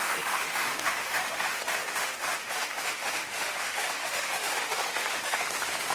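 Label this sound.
audience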